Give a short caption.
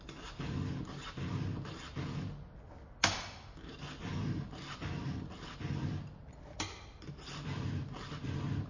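A hand file drawn across the cutters of a chainsaw chain to sharpen it.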